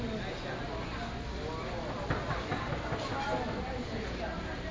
太平市場, Taichung City - Public retail market
Walking in the Public retail market, vendors peddling, Binaural recordings, Sony PCM D100+ Soundman OKM II